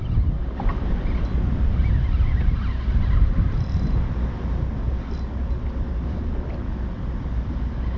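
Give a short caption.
Wind buffeting the microphone over water lapping against a kayak.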